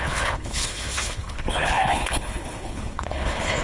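Paper rustling as hands rub and press glued paper pieces flat onto a card with a crumpled tissue, with a few light clicks.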